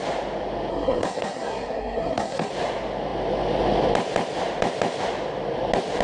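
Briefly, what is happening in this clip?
Rapid gunfire from a shooter working through a shooting stage.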